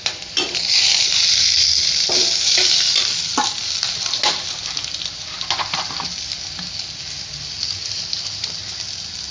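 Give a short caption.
Browning sliced onions and chopped green chillies sizzling as they fry in oil in a kadai.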